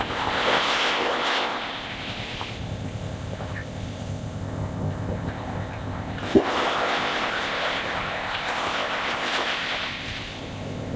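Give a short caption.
Aquarium air stone bubbling.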